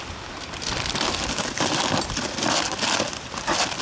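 Plastic bags crinkling as they are handled, in irregular rustles that begin about a second in.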